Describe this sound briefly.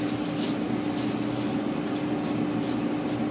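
Air fryer running, its fan giving a steady hum with one constant tone.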